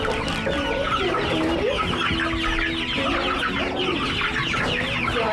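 A crowded flock of young Cornish cross meat chickens peeping and cheeping, many short falling calls overlapping without a break.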